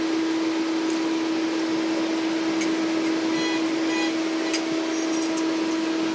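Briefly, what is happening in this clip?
Steady electric machine hum, like a workshop fan or motor running, with one unchanging tone. A few light clicks come from metal parts being handled.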